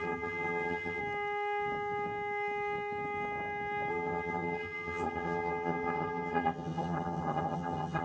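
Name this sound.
conch shell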